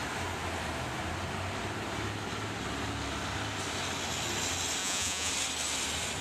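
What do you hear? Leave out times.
Steady heavy road traffic: the engines of passing cars and trucks make a continuous rumble.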